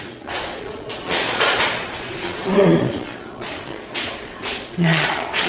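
Someone rummaging in a kitchen drawer: a series of light knocks and clacks as it is opened and things inside are moved.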